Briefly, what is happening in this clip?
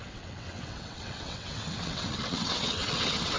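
Snowboard sliding over packed snow.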